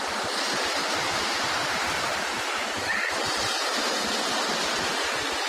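Surf on a sandy beach: small waves breaking and washing up the shore in a steady hiss, swelling about three times as each wave breaks.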